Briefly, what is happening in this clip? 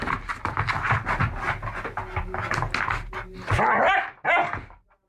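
A dog in a post-bath frenzy, panting hard and rapidly, with several short, loud barks as it plays roughly at a hand.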